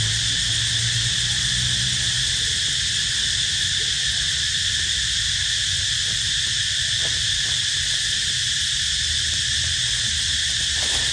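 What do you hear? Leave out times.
A steady, high-pitched insect chorus drones without a break, with a low rumble underneath.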